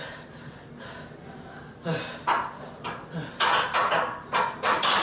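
A man breathing hard in short, forceful puffs during a set of barbell back squats, starting about one and a half seconds in and coming faster near the end.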